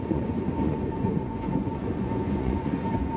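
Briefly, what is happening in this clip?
An electric commuter train runs slowly past close by, its wheels clattering steadily over the rails.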